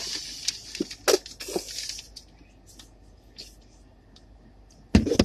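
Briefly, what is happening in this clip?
Close-up eating sounds: scattered crunches and clicks of someone biting into crispy fried chicken.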